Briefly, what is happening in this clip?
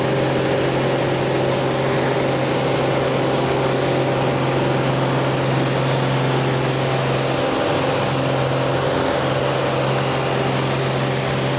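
Light propeller plane's piston engine at takeoff power, heard from inside the cabin during the takeoff roll: a loud, steady drone with a strong low propeller hum.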